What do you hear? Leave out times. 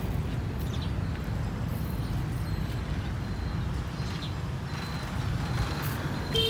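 Steady low outdoor background rumble.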